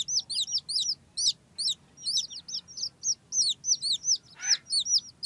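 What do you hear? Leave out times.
Newly hatched chicks peeping: a dense stream of short, high peeps that fall in pitch.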